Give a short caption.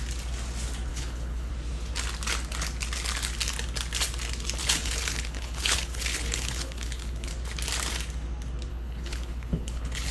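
Foil wrappers of Bowman Draft baseball card packs being torn open and crinkled by hand: a steady run of crackling rustles.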